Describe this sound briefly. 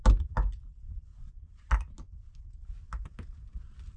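Loose stones and earth being scraped and cleared by hand in a rocky hollow.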